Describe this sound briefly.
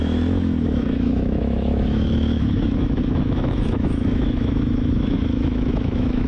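Motorcycle being ridden on the road, its engine running steadily under a loud, continuous rush of wind and road noise. The engine note bends up and down slightly a couple of times as the speed changes.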